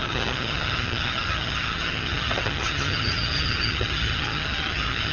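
Room tone: a steady background hiss over a low hum, with a couple of faint clicks about two and a half and three and a half seconds in.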